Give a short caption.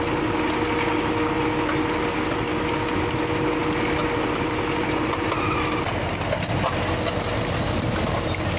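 MTZ-80 tractor's four-cylinder diesel running steadily under load while pulling an SZ-3.6 seed drill, heard from on the drill, mixed with the drill's running clatter and a few small knocks.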